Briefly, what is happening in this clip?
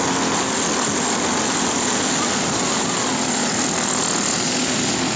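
Racing go-kart engines, small single-cylinders, running at speed on the track: a steady, loud buzzing drone with faint rises and falls in pitch as karts pass.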